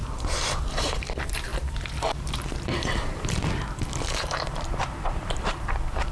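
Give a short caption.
Close-miked eating: chewing and biting into chicken and biryani rice, a dense run of short clicky mouth noises, over a low steady background hum.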